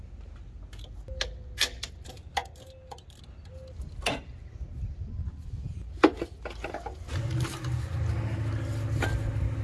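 Metal clicks and clinks of tools and fasteners being handled in a car's engine bay, scattered and irregular, with one sharp knock about six seconds in. From about seven seconds a steady low hum sets in.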